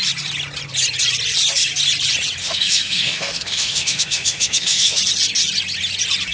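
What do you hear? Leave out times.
A flock of budgerigars chattering, with many rapid chirps overlapping.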